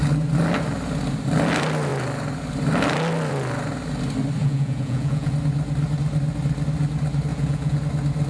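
1969 Camaro's 377-cubic-inch V8 running through ceramic-coated headers and dual exhaust. It is blipped twice in the first few seconds, each a quick rise and fall in revs, then settles into a loud, steady, lumpy idle.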